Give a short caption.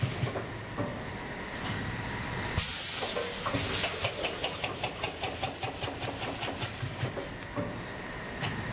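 Tobacco packing machine running, with rapid steady mechanical clicking.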